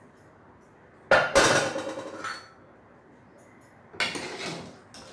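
Metal clatter from an opened aluminium pressure cooker: two loud bursts of clanking and ringing, about a second in and again about four seconds in, as the lid is put aside and a steel ladle knocks and scrapes inside the pot, followed by a few lighter clinks.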